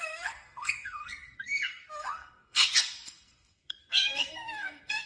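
Pet parakeet giving a run of high, squeaky calls and chatter, each note sweeping quickly up or down in pitch, with a short pause about three and a half seconds in.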